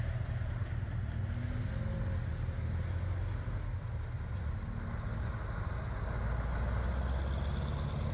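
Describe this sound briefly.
Diesel engines of vintage trucks running and driving slowly past, their low note swelling and easing off as each one moves, with a hiss of air brakes.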